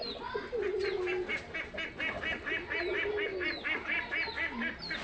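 Domestic pigeons cooing low, over a fast even run of short, higher-pitched calls from another bird, about five a second, from near the second second to near the end.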